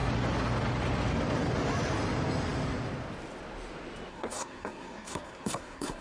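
A steady wash of city ambience that fades out about three seconds in, then a knife chopping pickled olive flesh on a cutting board in sharp strokes, about three a second.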